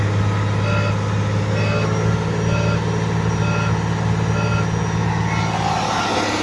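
Volvo truck diesel engine held at its high-idle limit of about 2200 rpm with the throttle floored while stationary, a steady note. A short beep repeats about once a second, and the engine note changes near the end.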